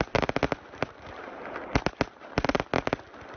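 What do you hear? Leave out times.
Aerial fireworks bursting overhead.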